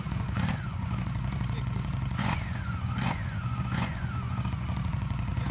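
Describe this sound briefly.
Indian Scout's liquid-cooled V-twin running through Jekill & Hyde slip-on mufflers, idling with the throttle blipped about a dozen times. Each rev spikes sharply and falls quickly back to idle.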